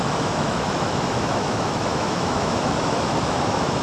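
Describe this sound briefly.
Steady rush of wind over an action camera's microphone on a moving motorcycle, mixed with road noise, with no change in level.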